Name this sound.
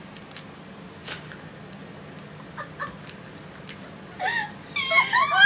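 laughter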